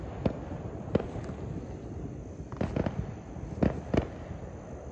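Neighbourhood Fourth of July fireworks going off: irregular sharp bangs and pops, some in quick pairs, over a steady background of outdoor noise.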